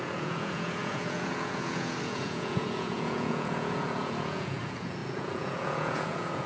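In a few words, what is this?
traffic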